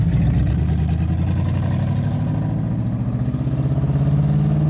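A car engine running at a steady throttle, its pitch creeping slowly upward.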